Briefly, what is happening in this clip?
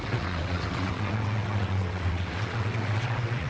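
Several turbo-diesel racing trucks running hard in a line through a tight bend, their engines blending into one loud, low, steady drone.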